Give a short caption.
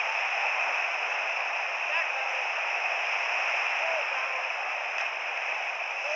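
Steady rush of whitewater rapids churning around a raft, with small splashes now and then.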